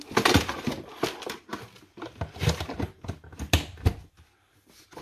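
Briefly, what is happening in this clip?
Handling and plugging a plastic smart-plug adapter into a wall socket: a run of irregular plastic clicks, knocks and rustles.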